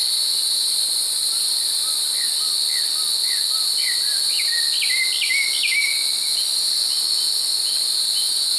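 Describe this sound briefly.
Steady, high-pitched chorus of insects.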